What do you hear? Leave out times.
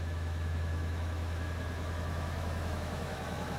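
Minuetto diesel multiple unit running slowly during shunting, its diesel engines giving a steady low drone. The drone swells as the unit passes close.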